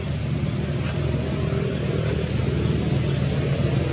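A steady low motor hum under outdoor background noise, with faint high chirps repeating a few times a second.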